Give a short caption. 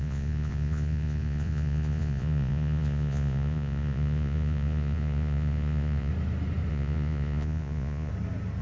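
Motor vehicle running, a steady low rumble that starts abruptly.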